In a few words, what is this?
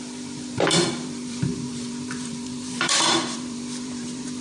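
plate clatter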